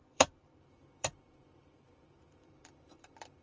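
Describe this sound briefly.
Eggs being cracked open over a glass measuring jug of milk: a few sharp taps of shell breaking, with small crackling sounds of the shells being pulled apart in between.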